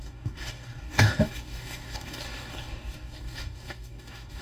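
Hands rubbing a dry spice rub onto raw chicken pieces in a bowl: soft, quiet rubbing and handling noises, with one sharper knock about a second in.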